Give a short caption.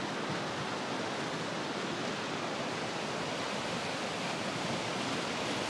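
Steady rush of water as the stream of Waipoʻo Falls pours over a rocky lip at the top of the falls.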